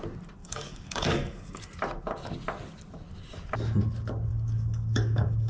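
Hands handling the plastic electrical connectors on a fuel pump module's top: scattered small clicks, knocks and rubbing. A low steady hum comes in about three and a half seconds in.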